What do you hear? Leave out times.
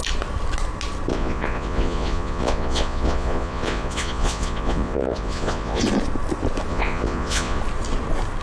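Close-miked eating sounds: biting and chewing spoonfuls of a whipped-cream sponge cake topped with green grapes, with wet mouth clicks at irregular intervals.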